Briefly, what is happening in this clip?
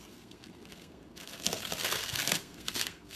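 Plastic cling wrap crinkling as it is pulled and rolled tight by hand around a log of ground pork.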